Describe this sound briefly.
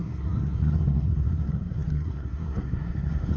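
Royal Enfield Interceptor 650's parallel-twin engine running at low revs in gear down a rocky dirt trail, with clatter from the bike over loose stones.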